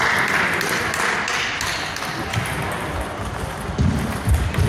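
Table tennis ball clicking off bats and table at about three hits a second in a hall, with a few low thuds near the end.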